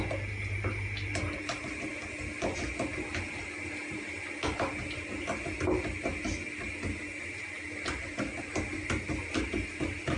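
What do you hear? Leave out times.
Fingers patting and pressing soft yeast dough flat on a wooden board.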